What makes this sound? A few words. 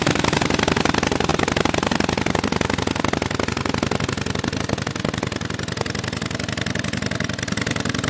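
motorcycle engine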